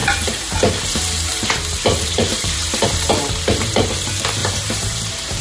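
Prawns stir-frying in hot lard in a wok, making a steady sizzle. A metal spatula scrapes and knocks against the wok every half second or so.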